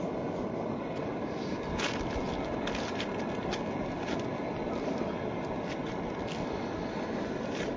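Footsteps crunching on dry pine-needle litter and scraping on a tent groundsheet as shoes are slipped off and the tent is stepped into: a handful of short, sharp crackles and scrapes from about one and a half seconds in, over a steady low background rumble.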